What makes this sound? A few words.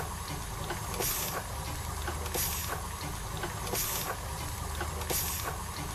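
steam engine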